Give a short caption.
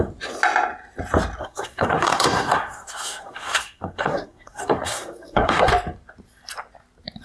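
Hard plastic parts of a 2020 Mercedes-Benz CLA LED headlight being handled: irregular clicks, knocks and rattles as the released projector unit is shifted about inside the housing.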